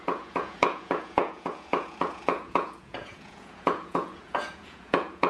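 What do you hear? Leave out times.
Meat cleaver chopping raw chicken into mince on a wooden chopping board.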